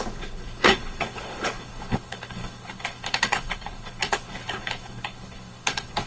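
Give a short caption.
Computer keyboard typing: soft, irregular key clicks.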